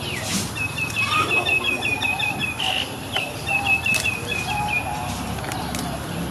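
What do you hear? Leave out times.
Yard birds calling.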